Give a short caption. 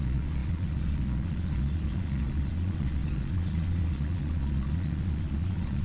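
An aquarium's filter pump running: a steady low hum with water trickling and pouring over it.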